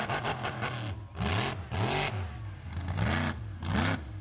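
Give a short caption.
Mega truck's big engine running hard.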